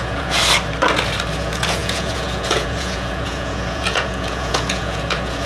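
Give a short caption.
Hands unwrapping a small essential-oil bottle from its packaging: scattered light clicks and rustles.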